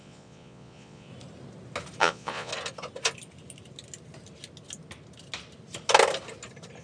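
Small metal objects being handled and clinking: a quick run of clicks and clinks about one and a half seconds in, then a single louder clink with a short ring about five and a half seconds in.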